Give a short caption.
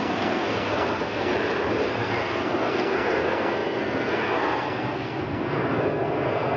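F-35B fighter flying slowly in STOVL mode on its jet engine and lift fan.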